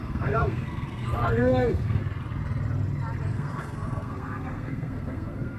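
A few short, high-pitched spoken exclamations about a half and one and a half seconds in, over a steady low rumble.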